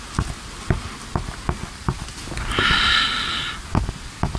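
Zipper on a fabric telescope bag being drawn closed: faint scattered clicks from the pull and fabric, and one short zipping buzz about two and a half seconds in.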